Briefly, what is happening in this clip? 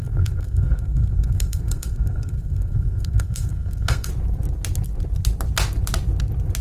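Wood fire crackling.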